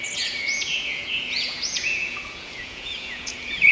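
Birds chirping in the background: many short rising-and-falling calls, one after another, fairly faint, over a faint steady low hum.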